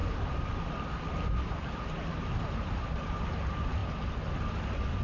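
Gusting wind rumble on the microphone, with a thin, steady high tone that holds one pitch throughout.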